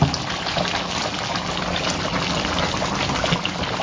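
Thick chicken, potato and tomato masala bubbling and crackling as it cooks in the pot, a dense run of small pops. The chicken and potatoes are cooked tender and the masala is ready for layering the biryani.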